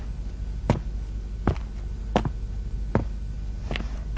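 Footsteps walking away on hard ground, a sharp step about every three-quarters of a second, over a low steady hum.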